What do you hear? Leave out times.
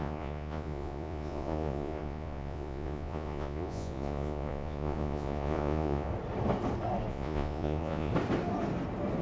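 Sotetsu 20000 series electric train running between stations, heard inside the passenger car. A steady low rumble of wheels on rail with clattering over rail joints, under a steady humming tone from the Hitachi hybrid SiC VVVF inverter and traction motors.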